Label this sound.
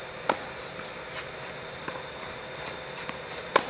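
tennis ball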